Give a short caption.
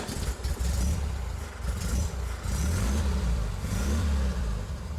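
Air-cooled 1600 cc Volkswagen flat-four engine started with a push-button starter.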